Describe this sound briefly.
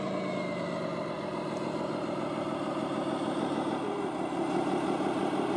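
Radio-controlled model construction machines (wheel loader, dump truck, excavator) working, their engine sound steady but rising and falling in pitch as they move.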